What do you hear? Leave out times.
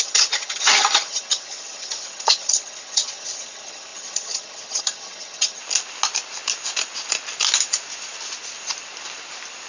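Small scissors snipping through thin, stiff clear plastic blister packaging.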